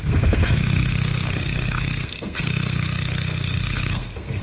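Airsoft electric rifle with a DSG (dual sear gearbox) firing full auto in two long buzzing bursts, about two seconds and one and a half seconds, with a short break between.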